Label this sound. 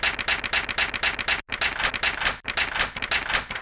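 ticking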